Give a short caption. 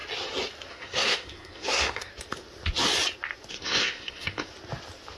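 Leather boots crushing and grinding a chocolate yule log cake on a hard floor.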